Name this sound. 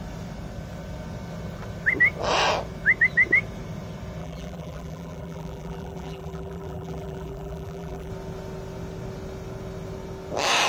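hiss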